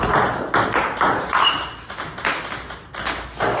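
Table tennis rally: a plastic ball clicking off the bats and bouncing on the table, a sharp click about every half second at an uneven beat.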